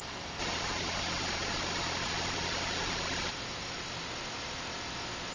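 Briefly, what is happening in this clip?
A steady 8232 Hz sine-wave test tone: one high, pure, unbroken whistle at constant loudness.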